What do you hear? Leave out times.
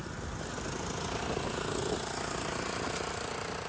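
Small motorcycle engine running steadily while riding along a road.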